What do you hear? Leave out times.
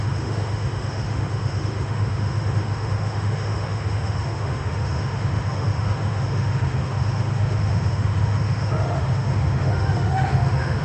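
A distant GE U20C diesel-electric locomotive approaching, heard as a low steady rumble that grows slowly louder. Insects trill steadily in a high pitch over it.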